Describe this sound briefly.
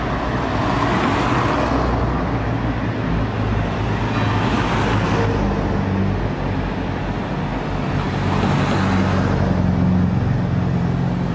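Classic cars driving past one after another on a cobbled street, their engines and tyre noise swelling and fading with each car.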